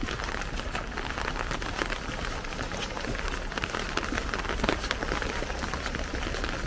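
Rain falling on an umbrella: a dense, steady patter of separate drop hits over an even hiss.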